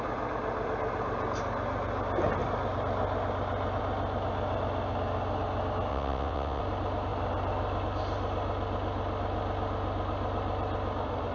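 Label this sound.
excavator engine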